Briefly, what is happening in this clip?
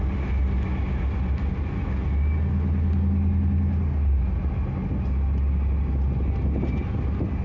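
The V8 engine of an LS-swapped Chevrolet S-10 pickup, heard from inside the cab, droning steadily while cruising.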